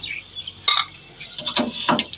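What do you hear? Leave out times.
Screwdriver undoing the screws on a gas fryer's sheet-metal burner frame.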